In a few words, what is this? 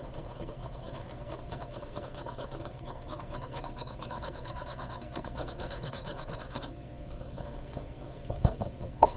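scratch-off ticket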